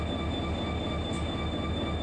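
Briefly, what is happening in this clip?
NIR 111 Class diesel locomotive's EMD two-stroke diesel engine running at low revs as it moves slowly through the station.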